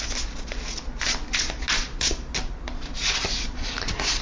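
A deck of tarot cards being shuffled by hand, the cards swishing and slapping against each other in a string of quick, irregular strokes, about three a second.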